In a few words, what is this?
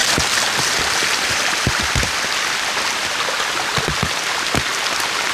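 rain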